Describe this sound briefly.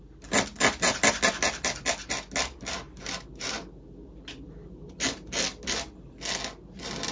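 Dip pen nib scratching across paper in short ink strokes.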